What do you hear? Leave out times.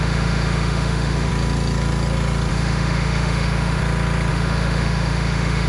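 Craftsman gas pressure washer running steadily, its engine note under the hiss of the high-pressure spray hitting wet concrete.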